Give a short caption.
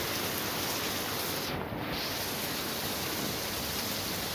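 Heavy rain pouring steadily onto a street during a thunderstorm.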